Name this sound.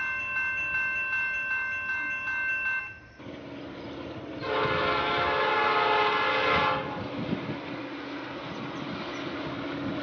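train horn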